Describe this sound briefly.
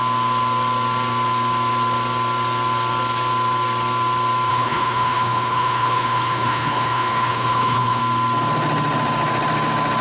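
Milling machine taking a heavy roughing cut in 1144 stressproof steel with a large roughing end mill under flood coolant: a steady run of motor and cutting noise.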